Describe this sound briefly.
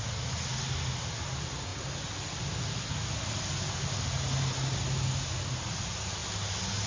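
Low, steady rumble of an approaching Amtrak electric train, mixed with wind noise on the microphone.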